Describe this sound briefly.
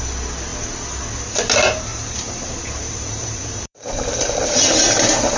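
Steel ladle clinking a few times against a steel pan of simmering pork curry, over a steady low hum. After a brief break, louder metal clattering as a steel lid is set on the pan with a pan gripper to cover it for further boiling.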